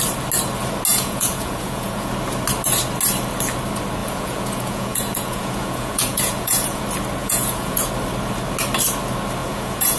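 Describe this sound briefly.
Metal spoon clinking and scraping against a stainless steel frying pan while stirring a vegetable stir-fry: a string of short, irregular clicks, often in pairs.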